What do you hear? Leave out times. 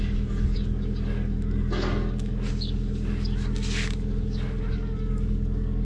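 A steady low hum with several even tones, like an engine or motor running, with sharp snaps scattered over it as cauliflower florets are broken off by hand.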